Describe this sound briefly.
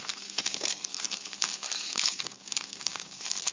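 Plastic mailer and clear plastic wrapping crinkling and rustling under hands opening a package.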